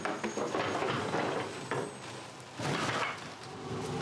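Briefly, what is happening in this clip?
Plastic trash bags rustling and crinkling as they are handled and carried, a loud, continuous crackle.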